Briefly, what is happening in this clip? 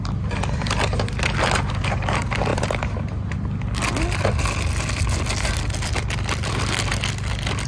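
Plastic zip-top bags crinkling and rustling in irregular crackles as they are opened and squeezed to empty food into a pot.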